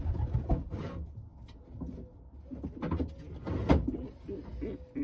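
Racing pigeons cooing in the loft, low murmuring coos, with a few sharp knocks and some rustling about a half, two and a half and three and a half seconds in.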